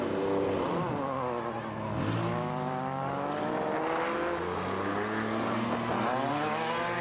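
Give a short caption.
Off-road race vehicles running past on a dirt course, with a desert buggy among them. Their engines rev, and the pitch climbs and falls several times as they accelerate and go by.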